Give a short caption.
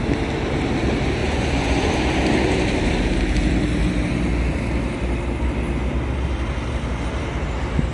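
Highway traffic noise.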